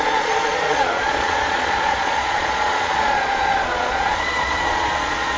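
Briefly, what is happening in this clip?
Greenworks 82V battery chainsaw with a 24-inch bar cutting through a large log: a steady electric motor whine with the chain rasping through wood.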